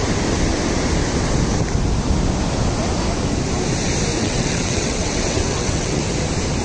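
Steady, loud rush of a river in high flood after heavy rain: fast, muddy water churning over its bed.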